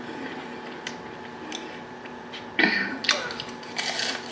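Close-miked eating sounds: fried chicken skin being chewed, with a few sharp clicks and smacks and one louder crunch about three seconds in.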